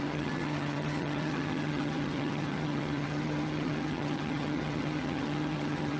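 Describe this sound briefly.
Desktop PC fans running flat out: the Corsair H100i's two 120 mm radiator fans and the Nvidia RTX 2060 Super Founders Edition's two fans. It is a steady rush of air with a constant low hum underneath.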